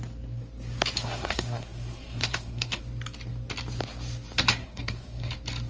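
Computer keyboard keys clicking in slow, irregular typing, one key at a time, over a steady low hum.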